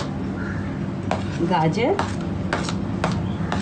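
Metal spoon clinking and scraping against a plate and the rim of a stainless steel bowl as chopped vegetables are pushed into the bowl: sharp clicks roughly every half second.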